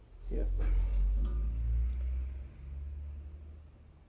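A heavy silver-plated tray being turned over and handled close to the microphone: a low rumble with a few light clicks.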